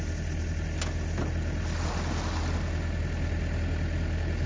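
Steady low hum of an idling engine. An aluminum jon boat is tipped onto its side: a sharp knock about a second in and a brief scraping rustle around two seconds in.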